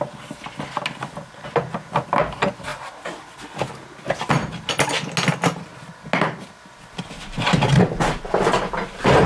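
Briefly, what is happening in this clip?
Irregular clacks, clicks and rattles of an angle grinder, its cord and its discs and wire wheel being packed into a hard plastic tool case.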